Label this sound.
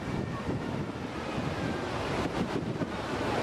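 rushing water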